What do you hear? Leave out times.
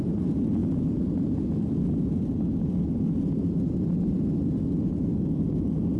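Jet airliner's engines at takeoff thrust, heard from inside the passenger cabin as the plane lifts off and climbs: a steady, loud, low rumble.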